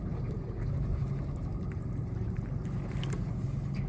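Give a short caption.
Boat motor running at a steady low hum.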